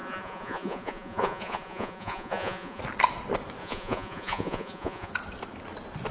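A man chewing a mouthful of lobster meat: soft, wet mouth clicks and smacks at irregular intervals.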